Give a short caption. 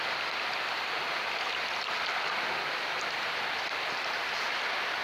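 Steady rush of flowing river water, an even hiss with a few faint clicks and taps.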